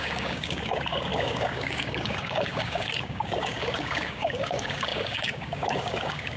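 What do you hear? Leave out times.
Kayak paddle strokes in calm river water: irregular small splashes with water trickling and dripping off the paddle blades.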